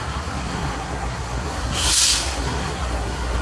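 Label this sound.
freight train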